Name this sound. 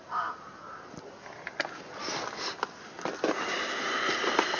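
crow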